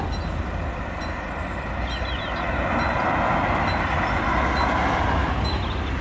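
A car driving over the level crossing, its tyre and engine noise swelling to a peak about four and a half seconds in and then fading, over a steady low rumble of traffic and wind.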